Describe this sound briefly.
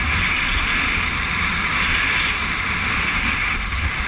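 Skis hissing and scraping over groomed snow on a downhill run, with wind rushing over the microphone.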